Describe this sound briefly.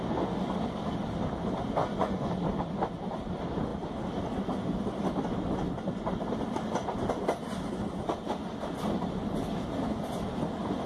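Moving passenger train heard from aboard: a steady rumble of the carriage, with the wheels clacking now and then over the rail joints.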